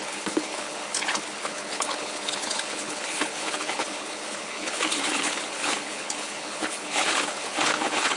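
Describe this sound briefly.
Cotton bedding being handled.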